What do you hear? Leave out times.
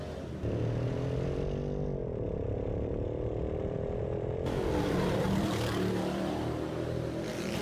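Mercedes-Benz G-Class V8 with an aftermarket cat-back exhaust and downpipe, accelerating hard several times: the engine note climbs in pitch, breaks and climbs again, over and over.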